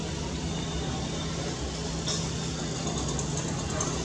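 Steady low hum of engines and road traffic, with a short hiss a little past halfway.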